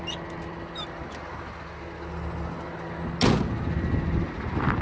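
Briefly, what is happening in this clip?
Truck's Cummins diesel idling steadily, with several sharp metal clacks from the utility body's compartment doors and latches.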